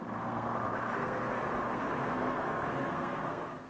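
Double-decker bus driving past on a city road: a steady rush of engine and road noise that swells just after the start and fades away near the end.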